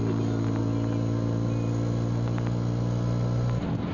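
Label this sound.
vehicle engine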